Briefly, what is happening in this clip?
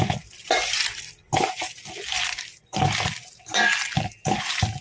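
Raw seasoned minced-meat mixture being squeezed and kneaded by hand in a steel bowl.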